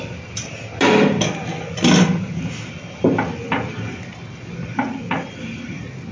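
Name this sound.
spatula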